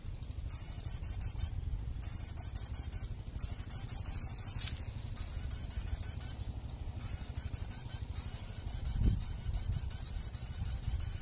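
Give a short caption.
Bird-trapping lure call played from an MP3 speaker.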